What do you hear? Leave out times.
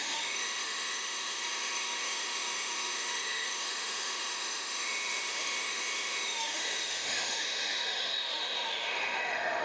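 Haas TL-3 CNC lathe spindle running at about 1,000 rpm with a steady multi-tone motor whine.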